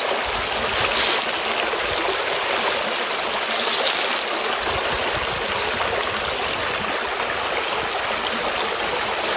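Small woodland creek running over a low rocky waterfall: a steady rush of water, with a few brief louder swishes about one, three and four seconds in.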